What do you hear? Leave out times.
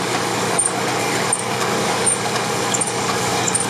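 Off-road 4x4s, a UAZ-469 in the lead, driving hard through a flooded, muddy track: engines running under load with water and mud splashing. The sound grows louder as they come closer.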